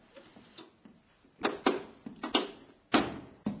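A few sharp knocks and clatters of objects being handled, about five in all, coming in the second half.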